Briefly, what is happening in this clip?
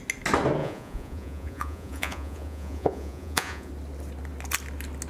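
Baking prep in a stainless steel mixing bowl: a spoon and measuring cup clinking and knocking against the bowl, oil being poured, and thick muffin batter being stirred, with many sharp clinks throughout.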